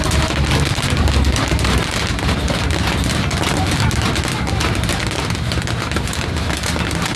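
Corn popping and rattling in a hand-cranked popcorn kettle heated over a charcoal fire: a dense, rapid, steady crackle of kernels.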